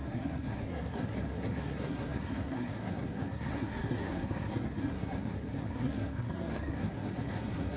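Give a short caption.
Steady cabin noise of a jet airliner climbing out after takeoff: engine drone and rushing airflow, with a thin steady whine above it.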